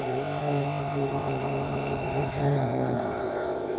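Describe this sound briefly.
Kawasaki Ninja ZX-6R inline-four sport bike engine running under way at a steady high pitch.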